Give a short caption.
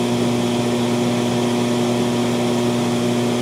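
Residual noise of a TLP Audio phonostage at 76 dB gain, played through the amplifier: a steady mains hum with several overtones over a constant hiss. The hum is ripple getting through from the entry-level TG1 power supply, which lacks enough capacitor filtering.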